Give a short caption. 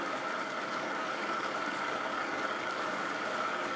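Motor-driven 1.5 kg rotor spinning steadily at about 1100 RPM: an even whir with a constant high whine in it.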